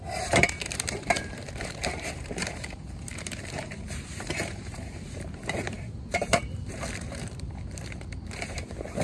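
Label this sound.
crinkling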